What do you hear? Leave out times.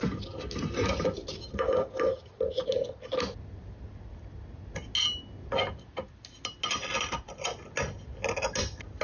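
Metal parts of a full-metal four-cylinder engine model kit handled and fitted by hand, giving a long string of irregular clicks, taps and clinks with light rubbing between them.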